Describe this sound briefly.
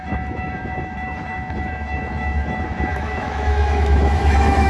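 Metra commuter train passing through a grade crossing.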